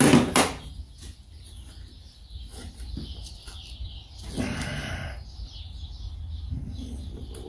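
A small ratchet set down on a metal car bonnet: two sharp knocks about a third of a second apart. Quieter handling noises follow, with a short rubbing rustle about halfway through as the rubber cowl seal is worked by hand.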